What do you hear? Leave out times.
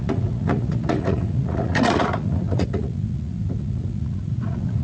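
Plastic clicks and knocks from a Bruder toy garbage truck's rear loader and small plastic toy bins being handled and set down, over a steady low hum.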